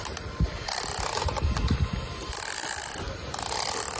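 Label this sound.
toy bubble machine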